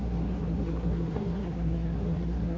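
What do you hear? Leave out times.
A steady low mechanical hum of constant pitch, as from a motor or household appliance running, with a few faint small ticks.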